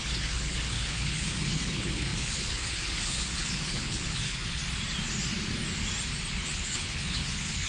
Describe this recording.
a huge amount of birds gathering in the trees in autuum, soundmap d: social ambiences/ listen to the people in & outdoor topographic field recordings